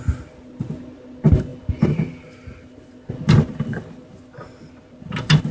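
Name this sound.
cable handling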